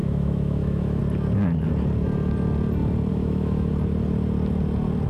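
Motorcycle engine running steadily while riding, heard from the bike itself, with a brief wobble in pitch about one and a half seconds in.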